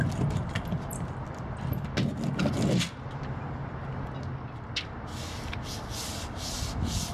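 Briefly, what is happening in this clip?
Self-adhered flashing tape being pressed onto housewrap.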